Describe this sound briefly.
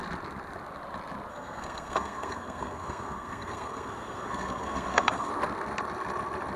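Bicycle ride on a track: rushing wind and tyre noise, with scattered clicks and rattles from the bike.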